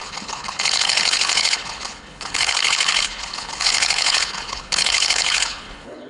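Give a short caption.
Press cameras firing rapid shutter bursts during a posed group photo.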